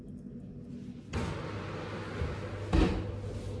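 A built-in oven's door shut with a single loud thud about three seconds in. A steady hum and hiss starts shortly before the thud and carries on after it.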